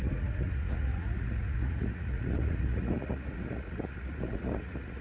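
Steady low engine drone aboard a river vehicle ferry under way, with wind rustling on the microphone, gustier from about halfway through.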